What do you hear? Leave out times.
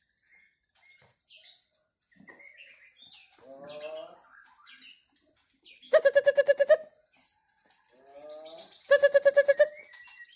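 Caged songbirds chirping and calling, with short high chirps throughout and a few rising calls.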